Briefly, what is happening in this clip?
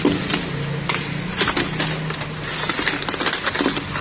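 Stiff cardboard time cards being flipped through and shuffled by hand, with scattered light clicks and taps.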